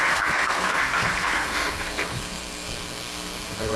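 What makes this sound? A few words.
audience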